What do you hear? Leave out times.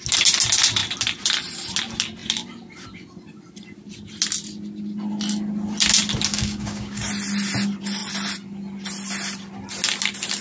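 Aerosol spray-paint can hissing faintly.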